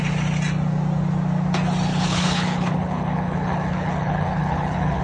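A steady low hum of a running engine, with a rumble beneath it. A few brief noises sit over it, the clearest about one and a half to two and a half seconds in.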